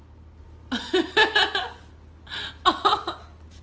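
A person laughing in three short bursts, the first about a second in and the others around the middle, over a faint low hum.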